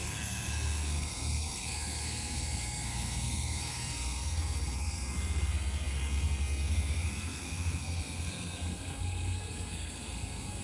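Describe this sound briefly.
Cordless 12 V pressure washer running with a foam cannon, spraying foam onto a car: a steady spray hiss over a low hum.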